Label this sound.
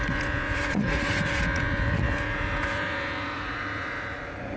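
boat engine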